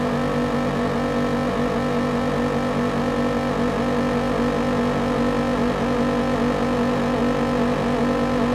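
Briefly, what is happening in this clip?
An engine running steadily at a constant speed: a continuous hum made of several steady tones, with no revving or change in pitch.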